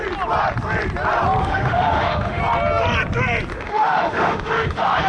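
Many voices shouting and yelling at once in a loud group cheer.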